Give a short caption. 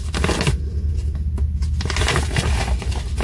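Sheets of paper rustling and crinkling as they are handled, in two irregular spells of crackles and sharp clicks, over a low steady hum.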